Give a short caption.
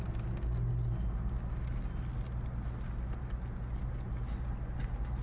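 Steady low hum of a car heard from inside the cabin, its engine and climate fan running while parked.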